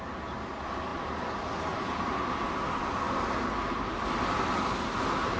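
An electric tram approaching on its track, its running noise and a steady whine growing louder over the first four seconds or so, then holding.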